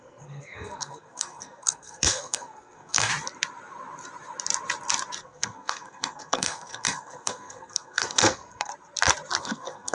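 Stiff plastic tape-wire strips of a woven tray being bent, tucked and trimmed by hand with a razor blade, making irregular sharp clicks and crackles, several of them louder snaps.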